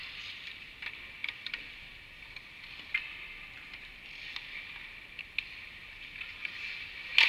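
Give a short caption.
Ice skates scraping and carving on rink ice, with scattered sharp clicks of hockey sticks on pucks.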